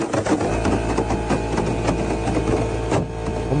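A handheld metal stylus dragged along the surface of a surfboard, 'playing' it: a scratchy, rattling buzz with steady tones running under it.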